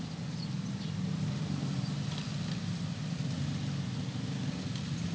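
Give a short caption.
Motorcycles and other road traffic riding over a railway level crossing: a steady low engine hum.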